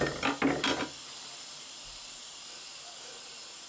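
A quick run of clattering knocks and clicks from hard objects being handled, stopping about a second in, followed by a faint steady background hiss.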